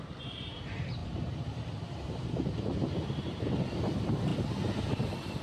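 Engine and road noise of a moving bus heard from inside the cabin: a steady, uneven low rumble that gets louder about two seconds in.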